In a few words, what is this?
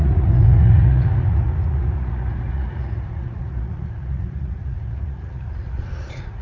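engine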